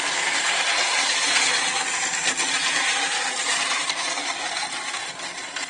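Thomas the Tank Engine pull-back toy train running around a plastic track: its wound-up spring motor whirring and its wheels rattling steadily, getting gradually a little quieter.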